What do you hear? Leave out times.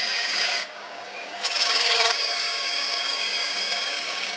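Wood lathe turning a wooden blank while a hand-held turning chisel cuts into it.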